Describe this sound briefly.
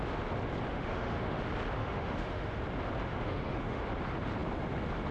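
Steady rushing wind on the microphone of a camera carried on a moving bicycle, heaviest in the low end and unbroken throughout.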